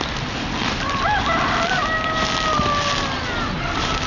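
A rooster crowing once: one long call that starts about a second in with a quick rise and fall, then holds and trails slowly downward until near the end.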